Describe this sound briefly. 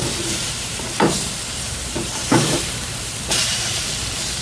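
Chicken breasts sizzling on a hot grill with a steady hiss.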